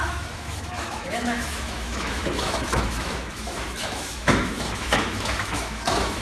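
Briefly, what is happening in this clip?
Thuds of children's taekwondo sparring on foam mats.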